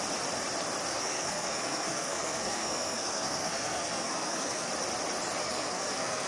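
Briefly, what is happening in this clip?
A river running over a rocky bed, a steady rush, with a constant high-pitched chorus of insects above it.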